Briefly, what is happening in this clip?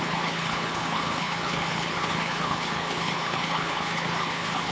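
A steady mechanical drone, like a motor running, at one pitch and level throughout.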